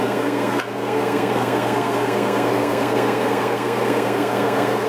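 Pot of ground-pork and potato stew simmering on the stove under a steady mechanical hum, dipping briefly about a second in.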